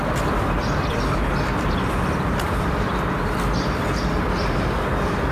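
Open-air city ambience: a steady low background rumble with small birds chirping in short high calls scattered throughout, and a few light clicks.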